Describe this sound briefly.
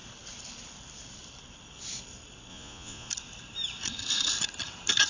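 Outdoor ambience.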